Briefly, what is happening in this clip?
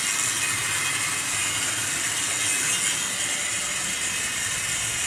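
Tri-ang OO gauge model locomotives running on track: a steady mechanical whirr of their small electric motors and wheels rolling over the rails.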